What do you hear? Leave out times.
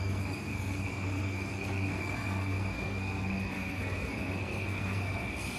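E235 series 1000 electric train running along the platform, with continuous wheel-and-rail noise.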